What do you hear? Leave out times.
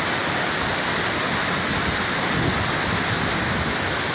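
A rain-swollen waterfall with a heavy flow of water falling and rushing over rocks, steady and loud.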